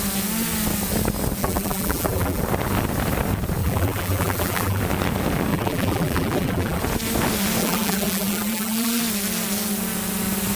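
Electric motors and APC 10x4.5 propellers of a DJI F550 hexacopter buzzing in flight, heard from the onboard camera. The hum wavers in pitch as the motors change speed, about half a second in and again near the end. In the middle, wind rushing over the microphone covers it.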